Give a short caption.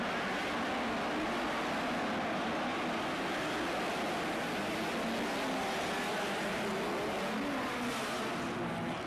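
A pack of midget race cars' engines running hard on a dirt oval, loud throughout, their pitch rising and falling as the cars lift into the turns and accelerate out of them.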